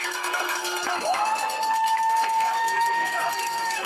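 A small group clapping and cheering. About a second in, one voice rises into a long, steady, high whoop that runs over the clapping.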